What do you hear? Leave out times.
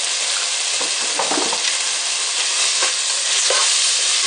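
Sliced beef sizzling in oil in a pot while being stirred and turned with a plastic slotted spatula.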